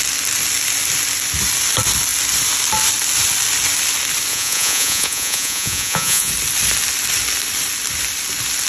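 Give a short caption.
Shredded cabbage sizzling as it stir-fries in a non-stick pan, with a wooden spatula scraping and knocking against the pan as it is tossed.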